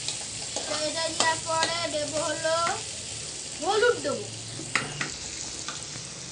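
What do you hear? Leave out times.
Carrots, onion and ginger frying in oil in a deep wok, sizzling steadily, while a metal spatula stirs them with scattered scrapes and clinks against the pan.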